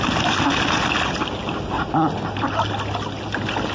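A duck bathing in a shallow plastic kiddie pool, splashing the water hard for the first second or so, then quieter water sounds. A single short quack comes a little past the middle.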